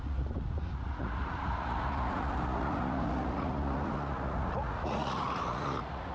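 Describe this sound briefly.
A car passing by, its engine note slowly dropping in pitch as it goes, over a steady rumble of wind on the microphone.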